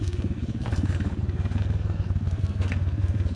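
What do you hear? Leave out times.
Pit bike's small single-cylinder four-stroke engine running at low, fairly steady revs with small swells of throttle, crawling over rough ground. Several sharp snaps and crackles of twigs and dead branches breaking under the tyres cut in along the way.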